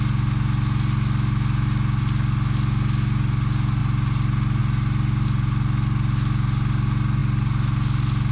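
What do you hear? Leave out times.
Engine on a firefighting crawler's water-tank rig running at a steady speed, pumping water out through a hose and nozzle.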